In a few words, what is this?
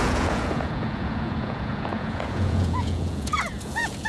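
laughter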